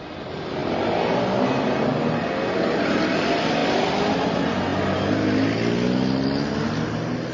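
A motor vehicle engine running and revving as it drives, loud and steady, its pitch sliding slowly up and down over several seconds.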